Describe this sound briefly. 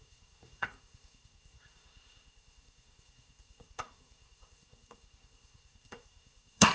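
Brass hammer tapping a 1/8-inch roll pin into the cross hole of a tubular lathe chuck key's tube handle.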